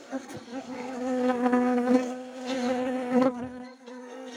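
A dense cluster of honeybees on the comb buzzing: a steady, loud hum that swells louder through the middle and eases off near the end.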